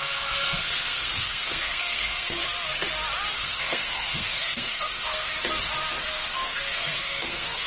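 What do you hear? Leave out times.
Ground meat, tomato and onion sizzling in a steel wok as they are stir-fried.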